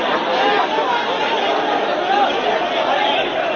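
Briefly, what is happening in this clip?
A large crowd, many voices talking and calling out over one another in a continuous din.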